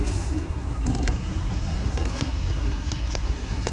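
A steady low rumble with a few light clicks scattered through it.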